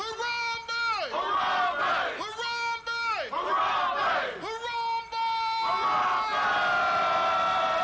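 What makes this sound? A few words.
crowd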